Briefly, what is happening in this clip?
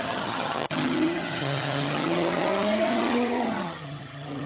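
Sports car engines revving hard as cars accelerate past one after another, the pitch climbing in repeated sweeps with a drop at each upshift.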